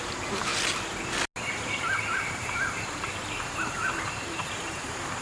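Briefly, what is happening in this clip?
Leafy branches rustling as they are pulled and tossed onto a pile.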